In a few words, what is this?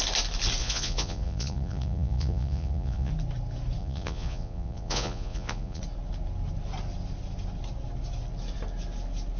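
card pack wrapper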